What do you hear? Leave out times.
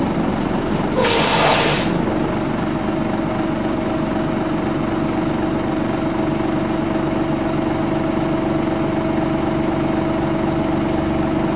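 Nissan Diesel Space Runner city bus's diesel engine running steadily.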